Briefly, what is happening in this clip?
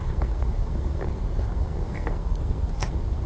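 Close-miked chewing and biting of soft, glaze-covered cream puffs: faint, irregular little mouth clicks and wet sounds over a low steady room hum.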